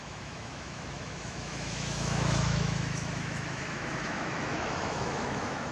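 A passing vehicle's engine, building to its loudest about two seconds in and then slowly fading.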